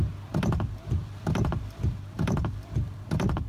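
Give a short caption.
Car windshield wipers sweeping fast and steadily, heard from inside the car.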